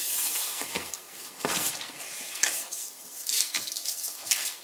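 Packaging being handled in a large cardboard box: faint, scattered rustles and light taps as plastic-bagged items and cardboard are moved.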